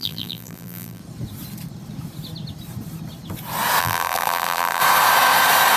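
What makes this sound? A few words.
heat gun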